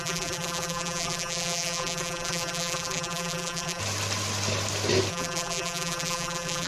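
Mutton curry simmering in a karahi on a gas stove, a steady bubbling sizzle over a low constant hum, the gravy's water almost cooked off. One short knock about five seconds in.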